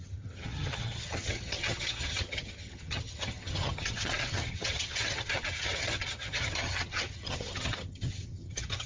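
Rapid, irregular clicking and light rattling of small hard objects being handled, with a couple of dull low thumps.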